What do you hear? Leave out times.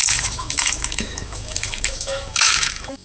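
Crunches, rattles and sharp clicks of dry fried food and steel plates being handled, as a crunchy snack mix is dropped by hand onto a steel plate.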